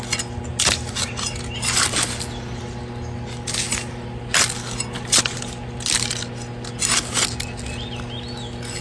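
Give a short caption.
A small camp shovel digging into stony, gravelly soil.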